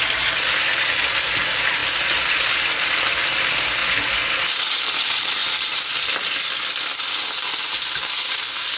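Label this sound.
frying steak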